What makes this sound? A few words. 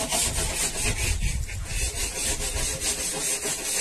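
sanding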